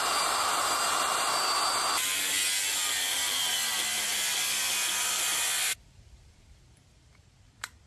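Corded electric drill with a steady high whine drilling out spot welds in a steel car-body panel, then an angle grinder grinding the same metal, cutting off abruptly about five and a half seconds in. After that it is quiet, with a couple of small clicks near the end.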